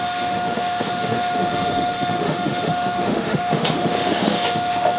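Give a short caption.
Steady machine noise with a constant whine, broken by a few sharp knocks and a couple of brief high chirps.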